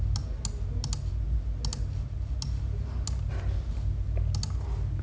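Sparse, light, sharp clicks, about ten of them at uneven intervals, over a faint steady low hum.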